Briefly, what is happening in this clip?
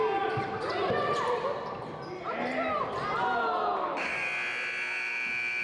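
Basketball game sounds in a echoing gymnasium: a ball bouncing on the hardwood floor and indistinct voices of players and spectators calling out.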